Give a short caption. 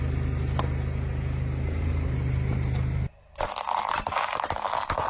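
A car's engine running steadily as the car creeps forward.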